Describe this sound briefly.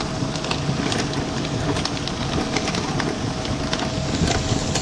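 Thompson friction-type envelope feeder running: a steady motor and belt hum with a rustling, ticking patter of envelopes being pulled through.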